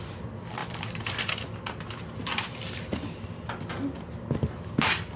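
Pages of a spiral-bound sketchbook being turned and handled: irregular paper rustles and light brushes of the hands on the pages, the loudest about four and a half seconds in.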